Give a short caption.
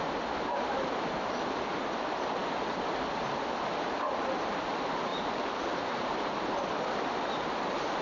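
Shallow mountain stream rushing over rocks in riffles, a steady hiss of running water.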